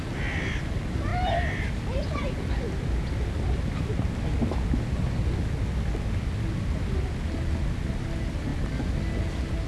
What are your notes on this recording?
recorder in the rain, someone plays an accordion, the city, the country & me: september 4, 2010